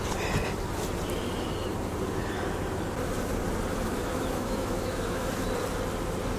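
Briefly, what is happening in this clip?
Buckfast honeybees buzzing steadily around an opened hive during a frame-by-frame brood inspection.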